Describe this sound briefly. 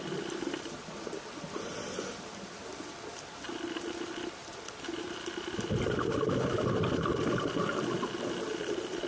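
A scuba diver breathing through a regulator, heard underwater.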